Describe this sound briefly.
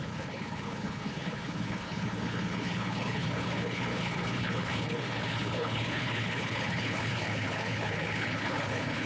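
LiuGong motor grader's diesel engine running steadily as its blade pushes gravel.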